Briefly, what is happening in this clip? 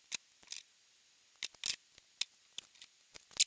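Scissors snipping open a paper packet, with paper being handled: scattered short, sharp snips and crinkles that come in small clusters.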